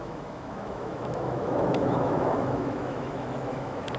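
Airbus A320 airliner passing overhead on its descent: a broad, rushing jet noise that swells to its loudest about two seconds in, then eases slightly.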